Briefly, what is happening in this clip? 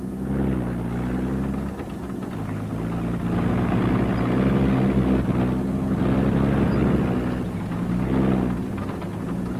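Old truck and bus engines running as the vehicles drive, their pitch rising and falling.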